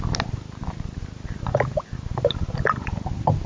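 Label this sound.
underwater water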